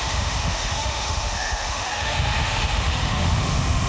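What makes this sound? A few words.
belt polisher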